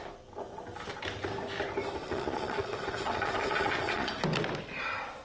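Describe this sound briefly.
Broken drive shaft of a Welger SM4 disc mower's cutter bar being drawn out through its bearings: a long metal-on-metal scrape as it slides, stiff going.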